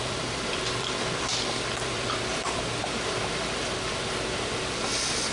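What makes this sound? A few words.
dog chewing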